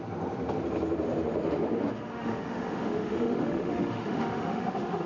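Matterhorn Gotthard Bahn metre-gauge electric train running along the track: a steady, loud running noise of wheels on rails.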